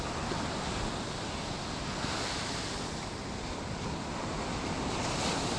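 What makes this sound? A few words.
ocean surf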